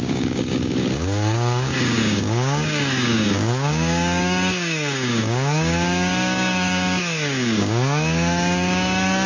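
Komatsu two-stroke brush cutter engine idling for about a second and a half, then revved up and let back down about five times, the later revs held at high speed for a second or two. It picks up cleanly on each blip, and the seller rates its compression as very good.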